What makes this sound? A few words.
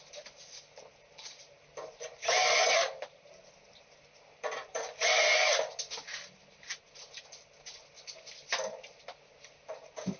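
power drill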